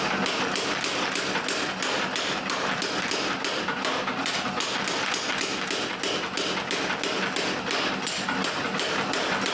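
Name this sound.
power hammer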